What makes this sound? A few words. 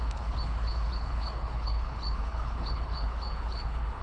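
bird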